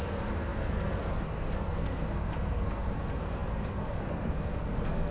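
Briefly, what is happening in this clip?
Volvo FH 460 truck's 13-litre straight-six diesel running under way, with steady road and tyre noise. The engine note shifts in pitch a few times.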